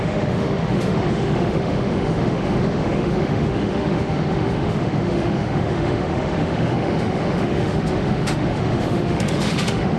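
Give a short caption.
Steady in-flight cabin noise of a Boeing 747-8, a constant low rumble of airflow and engines. A few light clicks and knocks come from the seat's tray table being unfolded.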